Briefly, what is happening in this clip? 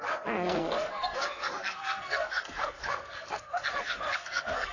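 A dachshund barking and yipping rapidly.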